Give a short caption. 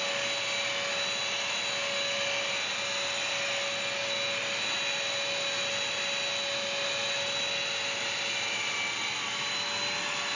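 BISSELL Crosswave wet/dry vacuum-mop running steadily, its motor holding an even whine as it scrubs and sucks up a wet spill from a tile floor.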